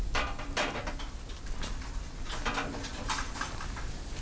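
Irregular knocks and clatter, with a steady low rumble underneath.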